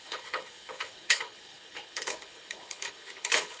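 A screwdriver working the cover screws of a Pioneer SA-8800II amplifier's metal case: a string of light, irregular clicks and ticks, a few a second.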